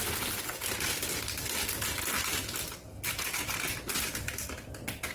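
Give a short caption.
Wire-mesh kitchen sieve being shaken and tapped over a glass bowl as powdered cake mix is sifted.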